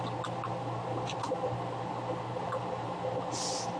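A few faint, scattered clicks of computer keys, a couple of seconds apart, over a steady low hum.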